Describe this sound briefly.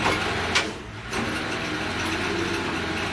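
Forklift engine running steadily, with a few short mechanical clatters.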